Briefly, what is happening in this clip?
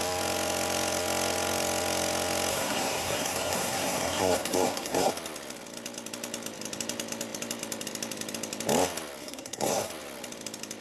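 Titan TTL759CHN two-stroke petrol chainsaw being pull-started.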